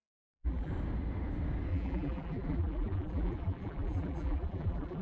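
Shinkansen bullet train running at high speed, heard from inside the carriage: a loud, steady low rumble with a rushing noise over it, starting abruptly about half a second in.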